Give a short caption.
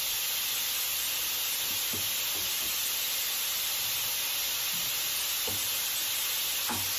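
Thin slices of seasoned flank steak sizzling in oil in a pan on high heat, a steady loud hiss. A wooden spoon stirs the meat.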